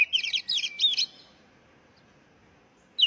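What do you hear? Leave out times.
Oriental magpie-robin singing.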